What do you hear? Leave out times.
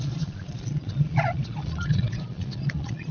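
Grey francolins giving many short, soft clucks and chirps, with a few rushes of scratchy dry-soil noise as they dust-bathe. A steady low hum runs underneath.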